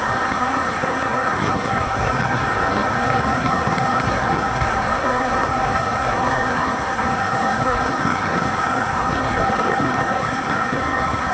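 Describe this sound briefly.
Walkera Scout X4 quadcopter's motors and propellers whining steadily as it hovers, heard from the drone's own camera over a rush of wind and propeller noise.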